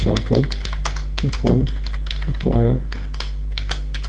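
Typing on a computer keyboard: a quick, irregular run of keystroke clicks as a line of code is entered, with a few short murmured words in between.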